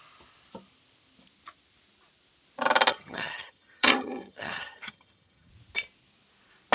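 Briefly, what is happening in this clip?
Nails being levered out of a silver maple log with a steel pry bar: light metal clicks.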